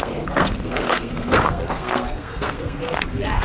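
Footsteps on a gravel path at a walking pace, about two steps a second, with people's voices talking in the background.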